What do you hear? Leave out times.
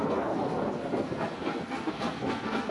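Heritage railway carriage running along the track, heard from an open carriage window: a steady rumble and rush.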